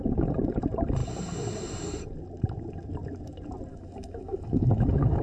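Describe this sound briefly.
Scuba diver breathing through a regulator underwater.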